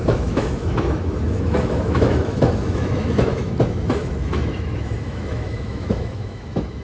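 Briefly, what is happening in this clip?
Keihan 800 series electric train rolling close past over the station trackwork, its wheels clacking over rail joints and points.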